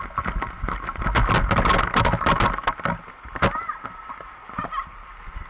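Water spraying and splashing down hard onto people, a dense crackling run of splashes loudest from about one to three and a half seconds in, over a steady rush of falling water.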